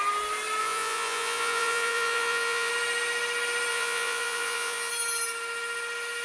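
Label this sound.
rotary tool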